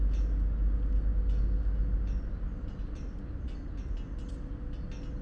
Vilnius, Lithuania, flagpoles
flagpoles at the National Opera Theatre